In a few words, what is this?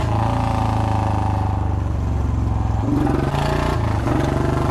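motorcycle exhaust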